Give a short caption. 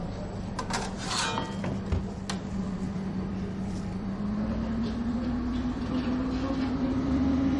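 Sandwich toasting oven running.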